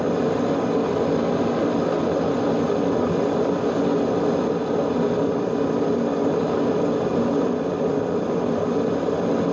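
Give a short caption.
Propane-fired metal-melting furnace's burner running at full flame: a steady, loud, even noise that does not change, while aluminum cans melt in the crucible.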